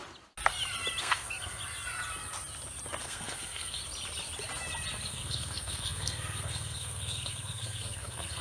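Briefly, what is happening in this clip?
A brood of ducklings peeping busily while they feed, a dense chatter of many high calls.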